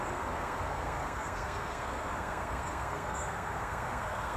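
Steady outdoor background hiss with a low rumble underneath, and a few faint, short, high bird chirps scattered through it.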